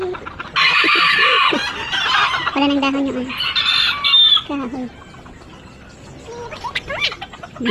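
Roosters crowing: three loud crows, about a second in, mid-way and near the end, with quieter gaps between.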